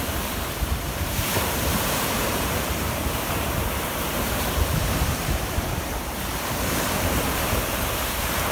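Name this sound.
ocean waves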